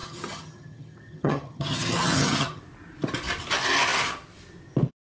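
Notched side of a tile trowel scraping through thin-set mortar on backer board, combing ridges into it: a few scraping strokes about a second long, each begun by a sharp click. The sound cuts off suddenly just before the end.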